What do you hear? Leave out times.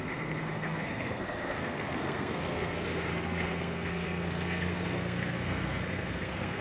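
Pickup truck driving on a snow-covered gravel road: a steady engine hum under tyre and road noise, the engine pitch drifting slightly.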